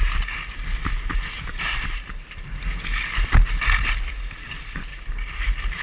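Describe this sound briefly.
Skis hissing over snow through a series of turns, the hiss swelling and fading with each turn, over a low rumble of wind buffeting the camera microphone.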